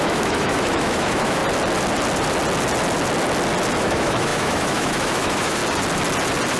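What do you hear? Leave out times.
Helicopter rotor and turbine noise heard from aboard, mixed with wind rushing over the microphone: a loud, steady, dense rush that does not let up.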